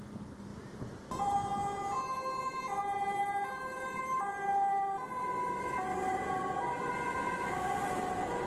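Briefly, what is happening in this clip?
A German fire engine on an emergency run: the truck drives off with its engine and road noise growing louder.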